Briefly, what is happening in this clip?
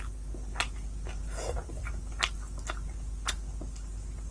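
Close-miked eating sounds: a person chewing and biting mouthfuls of rice and pork, with irregular wet mouth clicks and smacks scattered throughout and a low steady hum underneath.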